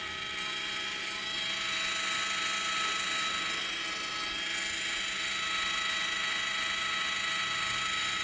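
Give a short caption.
Small DC gearmotor run off a 12-volt battery, whining steadily as it winds string onto a 3D-printed pulley to lift a chicken coop door.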